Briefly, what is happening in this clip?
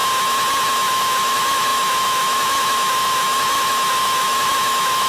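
A man's open-mouthed scream, artificially stretched into one unbroken held tone at an unchanging pitch and loudness.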